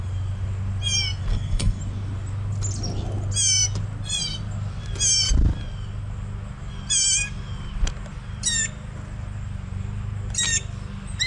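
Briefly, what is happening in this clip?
Small songbirds calling again and again.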